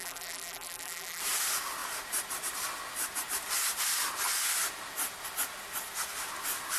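Pencil scratching across paper in a series of faint strokes as lines are drawn, the longer strokes coming about a second in, around three and a half seconds in, and near the end.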